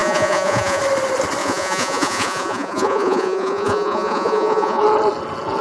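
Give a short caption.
Sur-Ron X electric dirt bike's motor and belt drive whining.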